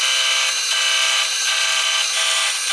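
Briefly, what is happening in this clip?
Metal lathe turning the edge of a spinning disc blank.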